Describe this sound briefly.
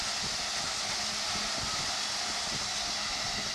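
JR East E233 series electric commuter train passing close at speed: steady rushing noise with wheels knocking over rail joints and a low motor hum. A level-crossing warning bell rings over it in a fast, even repeat.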